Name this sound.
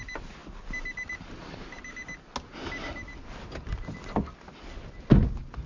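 car warning chime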